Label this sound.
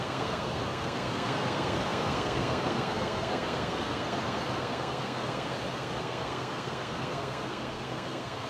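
ocean waves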